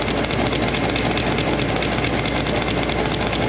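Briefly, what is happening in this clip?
MBO T49 buckle paper folder running at full speed on a letter fold: a loud, steady, even machine noise of its motors, rollers and belts with sheets streaming through.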